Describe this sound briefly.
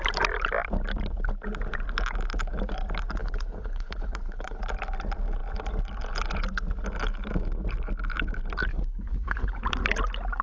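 Sea water sloshing and gurgling around a camera dipped in and out of the surface: a steady low rumble with many small clicks and pops.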